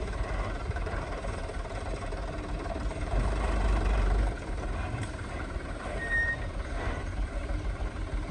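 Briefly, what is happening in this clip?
Diesel engine of a Mitsubishi light truck heavily loaded with sugarcane, running at low speed as it pulls away over a dirt track.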